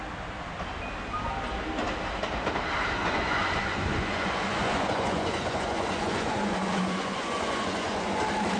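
Kintetsu red-and-white electric train passing through the station without stopping. Its wheels clatter and rumble on the rails, getting louder from about one and a half seconds in as it comes close, with a steady low hum strengthening toward the end.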